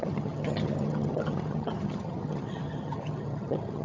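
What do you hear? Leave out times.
Footsteps of a person and a dog walking on asphalt.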